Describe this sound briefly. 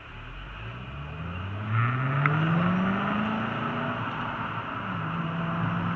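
Ford GT's engine pulling away from a stop.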